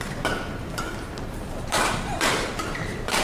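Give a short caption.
Badminton rackets striking a shuttlecock in a fast doubles rally.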